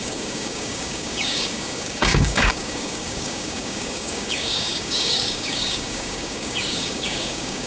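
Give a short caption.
Birds chirping in short repeated calls over a steady outdoor background hiss.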